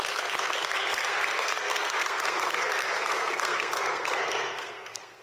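A crowd applauding. The clapping starts suddenly, holds steady, and dies away about four and a half seconds in.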